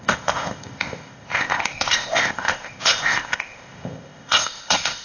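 A metal trowel scraping and clinking against the inside of a steel ladle of molten pewter, skimming off the dross. A few light clinks come first, then scraping strokes, then a quick run of sharp clinks near the end.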